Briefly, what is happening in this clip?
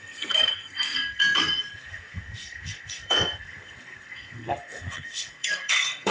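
Scattered metal-on-metal clinks and knocks, about a dozen with short ringing, from tools and a steel motorcycle fork tube being handled at a metal lathe.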